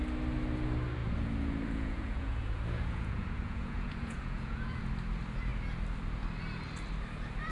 Standing next to school, Students in the game area
Please turn up the volume
Binaural recordings, Zoom H4n+ Soundman OKM II